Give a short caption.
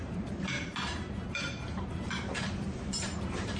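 Metal cutlery clinking against a dish while eating, about eight sharp, irregular clinks.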